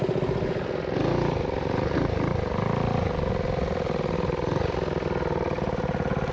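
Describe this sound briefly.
Mini bike's small single-cylinder engine running under throttle, its pitch rising and falling.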